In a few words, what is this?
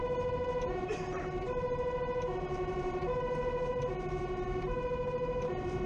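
siren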